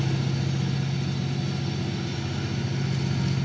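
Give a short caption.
Diesel switcher locomotives running and moving on the rails.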